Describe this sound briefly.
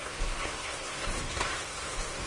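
Tempura-battered eggplant deep-frying in hot oil: a steady crackling sizzle, with a couple of sharp clicks.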